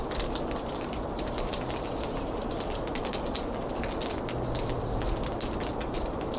Gammlia forest, Umeå. Thawing snow drips
Thawing snow drips from under ski bridge